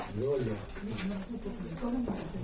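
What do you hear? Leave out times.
Cricket chirping: a steady, rapid trill of pulses at one high pitch.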